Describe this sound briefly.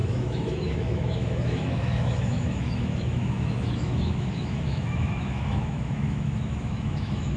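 Outdoor background ambience.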